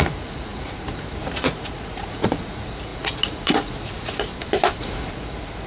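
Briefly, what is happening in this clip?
Kitchen knife slicing eggplant into rounds on a plastic cutting board.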